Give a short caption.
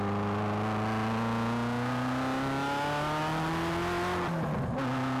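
Ferrari F40's twin-turbo V8 driven hard on track. The revs climb repeatedly and drop back sharply at each gear change.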